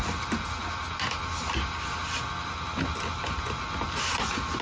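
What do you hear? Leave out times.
Plastic headlight housing clicking and knocking as it is handled and pressed into a golf cart's plastic front body.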